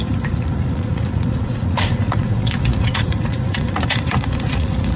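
Small plastic clicks and knocks as a plastic spice-rack box is handled and set down on a table, several taps from about two seconds in, the loudest near the end, over a steady low rumble.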